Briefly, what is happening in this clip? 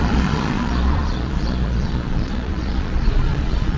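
City street ambience: a steady rumble of passing traffic with voices of people in the background.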